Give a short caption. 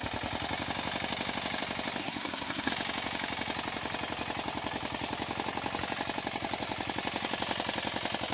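Small engine of a two-wheel walk-behind hand tractor running steadily with a rapid, even beat.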